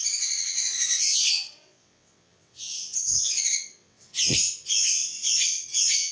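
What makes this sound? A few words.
lovebird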